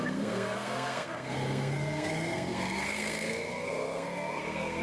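A car engine accelerating hard, its pitch climbing steadily as it pulls away, with a brief break about a second in. A steady high whine sits over it from about two seconds in.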